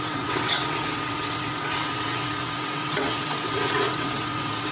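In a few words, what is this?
frying meat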